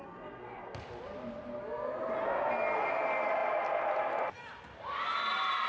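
A volleyball struck hard once about a second in, then players and spectators shouting and cheering in an echoing sports hall, the voices cutting off suddenly for a moment about four and a half seconds in before resuming.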